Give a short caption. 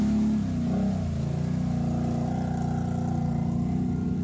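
ATV engine running hard under load through mud.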